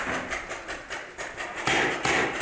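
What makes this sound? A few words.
paintball marker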